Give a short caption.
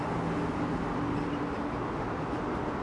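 An Amtrak Acela Express electric trainset passing close by at speed: a steady rush of steel wheels on rail and moving air.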